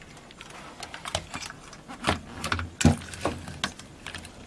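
Light, irregular clicks and taps of a CRT television circuit board and its loose cables being handled, with a louder tap about two seconds in and again about three seconds in.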